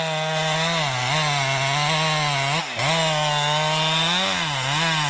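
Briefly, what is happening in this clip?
Large two-stroke chainsaw running at full throttle in a cut through the base of a big tree trunk.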